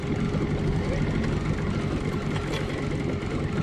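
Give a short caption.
Boat's outboard motor running steadily at low trolling speed.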